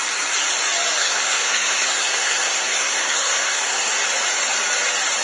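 Steady rushing of fast-flowing floodwater pouring through a street, an even hiss-like noise with no breaks.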